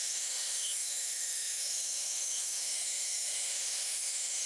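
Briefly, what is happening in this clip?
12-inch sliding miter saw cutting through a 6x6 wooden post: the blade runs loud and steady under load.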